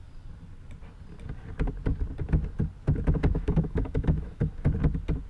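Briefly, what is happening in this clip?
Computer keyboard keys clicking in quick, uneven runs as a web address is typed.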